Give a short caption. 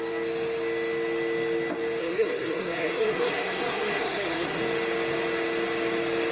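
Ryobi table saw running with a steady whine as a plywood crosscut sled is pushed through the blade.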